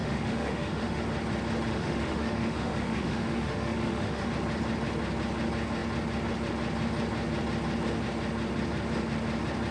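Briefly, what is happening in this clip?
Heavy diesel engine of a construction machine running steadily with a constant droning hum. The engine is heard close by, as from the machine's cab.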